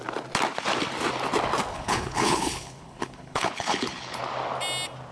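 Two loud 9mm pistol shots from a Glock 19, about three seconds apart, with fainter knocks and shuffling between them.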